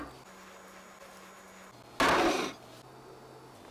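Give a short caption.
A run of kitchen food-prep sounds.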